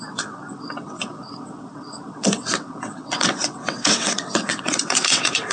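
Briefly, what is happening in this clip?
LEGO bricks being handled and pressed onto a plastic baseplate.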